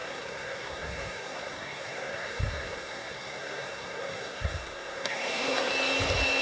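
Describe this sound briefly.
Electric hand mixer running, its beaters whisking an egg and flour into a creamed butter-and-sugar cake mixture in a glass bowl, with occasional low thuds.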